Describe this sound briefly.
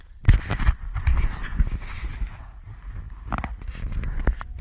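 Laughter and voices over irregular rustling and knocking.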